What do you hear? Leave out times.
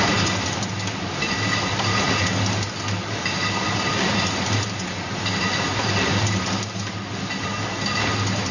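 WA Flex 514 bottle case-packing line running: conveyors and packing mechanisms keep up a steady hum with continuous rattling and clatter as liquor bottles are fed in and boxed.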